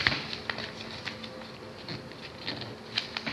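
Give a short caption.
A sheet of printed paper rustling and crinkling as hands fold it and press the creases down on a tabletop, in short irregular rustles.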